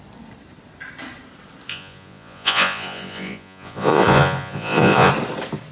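Kitchen things being handled on a countertop: a light click about two and a half seconds in, then two louder knocks about a second apart with some rustling.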